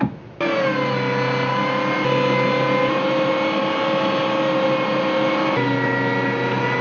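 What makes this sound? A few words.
meat grinder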